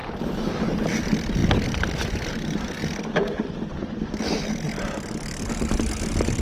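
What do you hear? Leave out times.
Mountain bike riding a dirt forest trail: tyres rumbling over the ground, with rattles and knocks as the bike hits bumps, and wind buffeting the camera microphone.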